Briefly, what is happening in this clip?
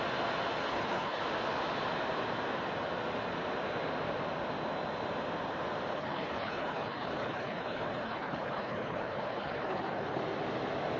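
Twin GE CF6-80C2 turbofans of a Boeing 767-300 freighter at taxi power.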